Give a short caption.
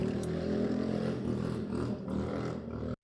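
Hands tossing and squeezing shredded cucumber noodles with spices in a stainless-steel bowl, with scattered clicks and scrapes against the steel.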